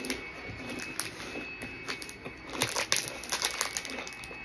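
A snack wrapper crinkling and crackling in the hands as it is unwrapped, in irregular bursts that are loudest about three seconds in.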